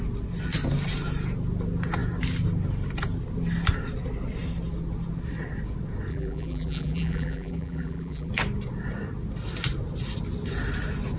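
Paper stickers being peeled from their backing and pressed onto planner pages: soft rustling and crinkling of paper, with a few sharp clicks and snaps, the loudest about half a second in.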